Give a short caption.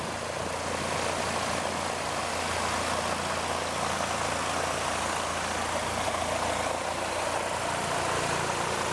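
A loud, steady engine-like drone with a deep, constant hum underneath, unchanging in level throughout.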